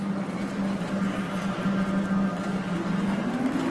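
Ice rink hall ambience: a steady low hum under a wash of background noise, the hum fading in the last second.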